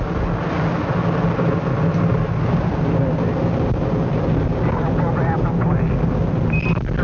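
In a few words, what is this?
rocket launch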